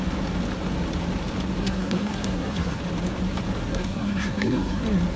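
Car engine idling, heard from inside the cabin as a steady low hum, with scattered faint clicks of plastic spoons and paper wrappers as people eat.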